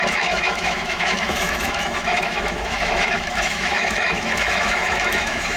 rusty wire hidden in grass. contact microphones recording
19 April 2012, ~16:00